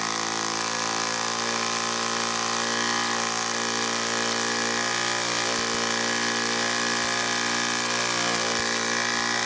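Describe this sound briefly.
Small brass model steam engine running fast on steam: a steady, even machine whir with the hiss of escaping steam.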